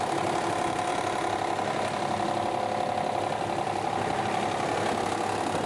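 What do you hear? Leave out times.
A ŻEFAM DDRBA 44 electric drum wood chipper-shredder running with no wood being fed, together with the diesel generator set that powers it.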